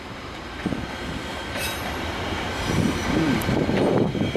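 VIA Rail passenger train of LRC cars rolling past on the tracks, the rumble of wheels and cars growing louder about three seconds in.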